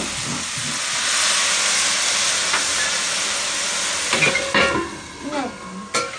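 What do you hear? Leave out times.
Food frying in hot oil in a pan, a steady sizzle.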